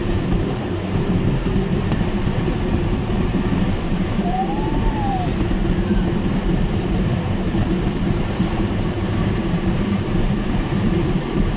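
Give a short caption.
Steady rush of airflow over the canopy and fuselage heard inside the cockpit of an unpowered Mini Nimbus HS7 sailplane in gliding flight.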